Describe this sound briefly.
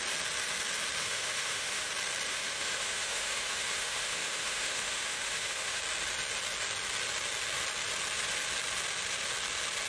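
Two dragon wand handheld firework fountains burning with a steady hiss.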